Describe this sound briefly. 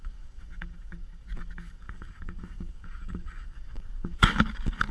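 Radio-controlled dump truck driving through snow close by: a steady motor and gear whine over a low rumble.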